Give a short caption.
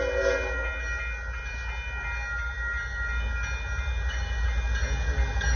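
Railroad crossing signal bell ringing over a rising rumble as a freight train approaches.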